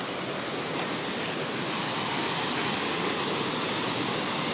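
River water rushing steadily over rocks in a small waterfall, a continuous roar of white water.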